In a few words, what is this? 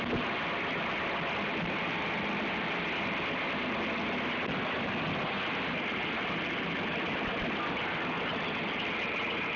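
vehicle engine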